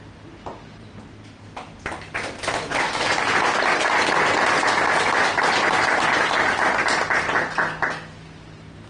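Audience applauding at the end of a talk: a few scattered claps, then the clapping builds about one and a half seconds in, holds for about six seconds, and dies away near the end.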